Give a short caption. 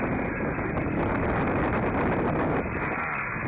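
Motorcycle engine at road speed buried in a loud, steady rush of wind and road noise on the microphone.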